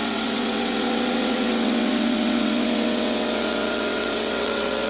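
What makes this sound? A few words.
air compressor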